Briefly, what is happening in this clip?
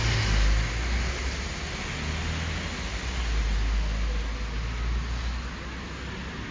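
Street traffic with a heavy diesel vehicle.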